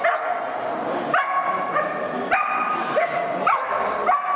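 A dog barking repeatedly, sharp high barks roughly every half second to a second, echoing in a large hall.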